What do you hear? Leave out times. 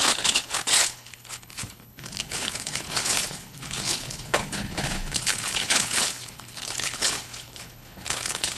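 Paper foil and paper pastry wrappers crinkling and rustling as they are handled, with metal tongs and utensils clicking now and then, over a steady low hum.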